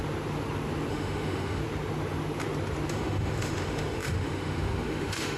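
A cassette is pushed into a cassette deck's tape door, making a string of short plastic clicks and clacks. The loudest click comes about two thirds of the way through as the door shuts, and a piano-key transport button clicks near the end. A steady low hum runs underneath.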